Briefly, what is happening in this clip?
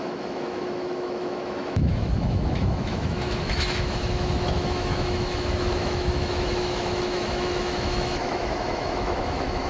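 Drill-floor machinery of the drilling vessel Chikyu running: a steady mechanical din with several steady whines.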